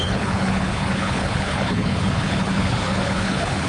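A steady, loud engine or motor drone with a low, even hum.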